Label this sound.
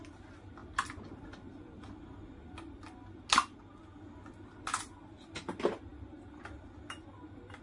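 pliers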